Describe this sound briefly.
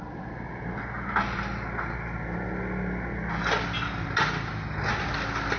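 Mini excavator at work: its diesel engine running steadily.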